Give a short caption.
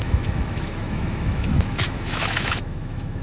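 Steady low rumble inside a car's cabin, under short scrapes and clicks of a plastic spoon and hands in takeaway food containers.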